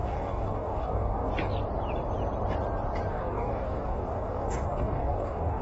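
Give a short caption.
Birds calling, with a few short calls and chirps scattered through, over a steady low outdoor rumble.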